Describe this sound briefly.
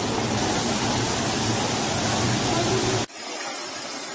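Water spraying from a burst water pipeline in a tall jet: a loud, steady rushing hiss.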